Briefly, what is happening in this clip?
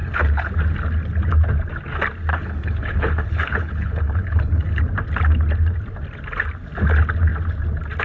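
Wind buffeting a deck-mounted camera microphone on a Laser sailing dinghy, with water splashing and slapping against the hull in frequent sharp slaps over a steady rumble.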